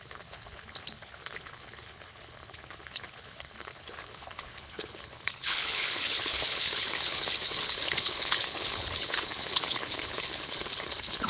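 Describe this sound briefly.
Hot oil sizzling and crackling as battered fish pieces fry in a wok, a steady hiss full of fine pops.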